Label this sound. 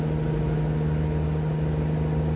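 boat engine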